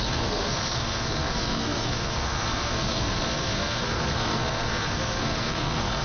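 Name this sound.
birds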